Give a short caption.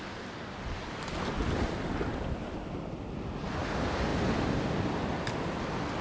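Surf breaking and washing up a sandy beach at the water's edge, a continuous rush, with wind buffeting the microphone.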